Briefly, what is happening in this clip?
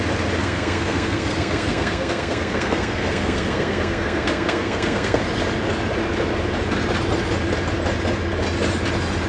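Double-stack intermodal freight train rolling steadily past on well cars: a continuous rumble of steel wheels on rail, with a run of clicks as the wheels pass over the rail joints.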